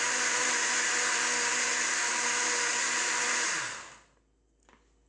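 Countertop blender running at full speed, blending soaked oats and water into oat milk. About four seconds in it is switched off and the motor winds down, its pitch falling, and a faint click follows.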